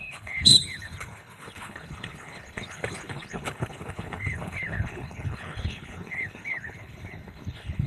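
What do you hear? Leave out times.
Outdoor ambience with small birds chirping repeatedly, broken by two short, sharp, loud blasts.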